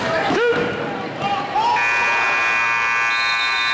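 Gym scoreboard buzzer sounding one steady blast of about two seconds, starting halfway through, over crowd voices and shouts.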